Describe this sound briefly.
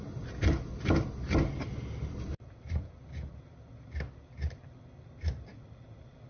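Chef's knife chopping crisp vegetables (green onion, red bell pepper, leaf lettuce) on a wooden cutting board.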